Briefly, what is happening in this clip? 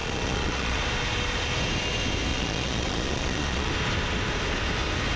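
Talaria Sting R electric dirt bike being ridden: a thin motor whine that rises and falls gently with speed, under a steady rush of wind noise on the microphone.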